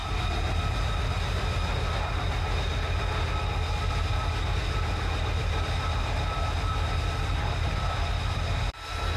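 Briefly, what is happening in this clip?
F-35B Lightning II's F135 turbofan jet engine running on a ship's flight deck: a steady heavy rumble with a high turbine whine.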